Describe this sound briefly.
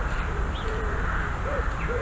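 Hooded crows cawing now and then over a steady hiss.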